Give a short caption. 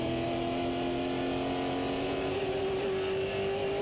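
Super Late Model race car's V8 engine at racing speed, heard from inside the cockpit. The engine note climbs steadily.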